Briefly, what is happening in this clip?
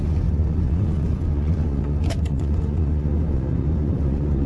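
Airbus A320 cabin noise heard from a window seat.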